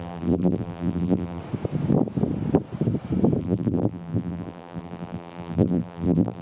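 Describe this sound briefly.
Wind buffeting the camera's microphone in irregular low gusts that start abruptly and come and go.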